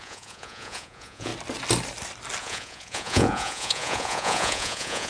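Plastic mailer packaging rustling and crinkling as it is handled, with a couple of light knocks.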